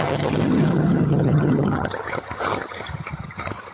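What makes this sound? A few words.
water splash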